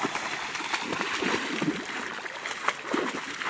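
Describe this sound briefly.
Vizsla splashing and sloshing through shallow pond water.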